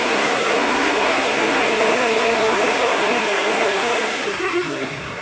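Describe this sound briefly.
ILIFE W90 cordless wet-dry vacuum running its self-cleaning cycle on the base: the brush roller spins fast while suction pulls the rinse water from the roller into the dirty-water tank, giving a steady motor whine.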